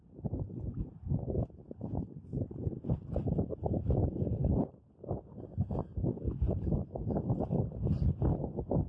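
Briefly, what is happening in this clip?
Wind buffeting the microphone, a rough, uneven rumble that rises and falls in gusts.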